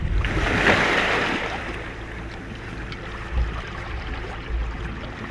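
Sea waves washing over a stony shore, one swelling and breaking about half a second in, then a quieter steady wash, with some wind rumble.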